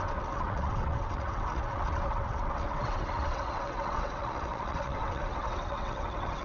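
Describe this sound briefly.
Steady vehicle noise, a continuous rumble with a held hum and a faint high whine in it.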